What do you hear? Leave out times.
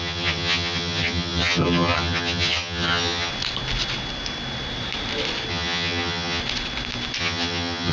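Scattered light clicks and rubbing from hands working a small hand drill (pin vise) into EPP foam and handling the foam, with a few sharper clicks, over a faint steady high whine.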